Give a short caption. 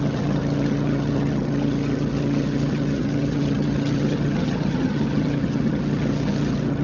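Long-tail boat engine running at a steady speed, an even drone that holds its pitch throughout.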